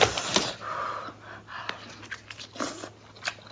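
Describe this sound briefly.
Close mouth sounds of someone chewing boiled lobster meat, with scattered sharp clicks and cracks as the lobster shell is pulled apart.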